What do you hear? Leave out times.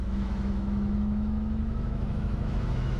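Cummins diesel engine of a Kenworth K200 cab-over truck running under load as the truck pulls a single trailer up to speed, heard from inside the cab as a steady low drone.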